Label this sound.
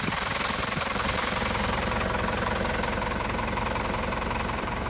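diesel engine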